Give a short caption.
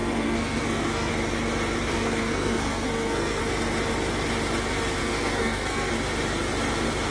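Belt-driven rice grinding machine and its electric motor running steadily under load, grinding rice into flour: a constant mechanical hum with several steady tones.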